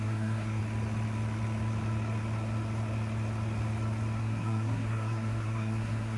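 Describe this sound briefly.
Tractor engine running steadily under load, driving a peanut thresher's drum as peanut plants are fed into it: a constant low hum with fainter steady higher whines over it.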